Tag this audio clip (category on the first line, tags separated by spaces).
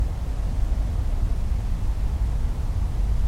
Soundscapes > Nature
field-recording raspberry-pi phenological-recording